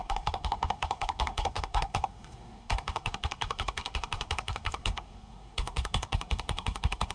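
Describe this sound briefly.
Mechanical keyboard typing on NK Cream linear switches under Drop DCX doubleshot ABS black-on-white keycaps.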